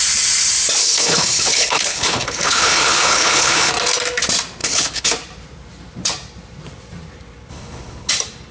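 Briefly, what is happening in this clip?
Automatic strap-sewing unit with an industrial sewing machine, working through its cycle: sharp clicks from the clamps and feed, with two longer stretches of the machine stitching.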